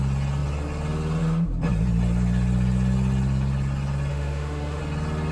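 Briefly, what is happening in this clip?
Nissan pickup's engine heard from inside the cab, pulling hard under load and rising slowly in pitch.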